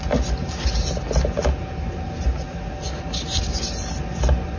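Light scrubbing and rubbing on a folding knife's brass bolster and handle: faint, irregular scratchy strokes with a few small clicks.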